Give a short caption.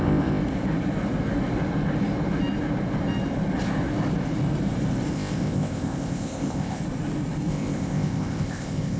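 Steady rumble and hiss of a passenger train running, heard from inside the car.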